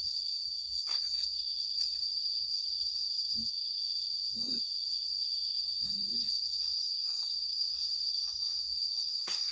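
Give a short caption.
Steady, loud high-pitched drone of an insect chorus.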